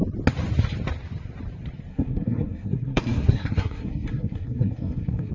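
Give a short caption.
Daytime fireworks: aerial shells bursting overhead.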